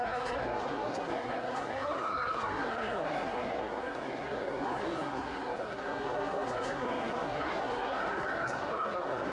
Gualaquiza, Ecuador - School at recess
While recording a documentary, I sat on the middle of the school´s courtyard and recorded this with TASCAM DR100